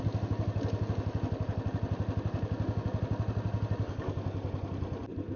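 Royal Enfield Bullet Standard's single-cylinder engine running at low revs on the move, its exhaust beats even and rapid, about a dozen a second. The note drops away briefly near the end.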